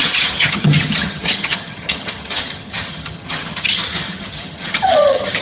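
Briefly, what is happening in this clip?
Labradoodle puppies' paws and claws scrabbling over crinkling newspaper, a patter of sharp rustles and clicks.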